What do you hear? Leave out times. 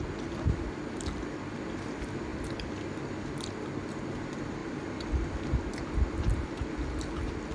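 Close-miked chewing of spicy instant ramen noodles, with many small wet mouth clicks over a steady low hum.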